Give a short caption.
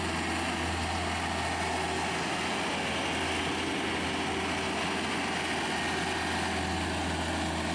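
John Deere 320 skid steer loader's 66 hp turbo diesel engine running steadily, with a constant low hum and a steady whine over it.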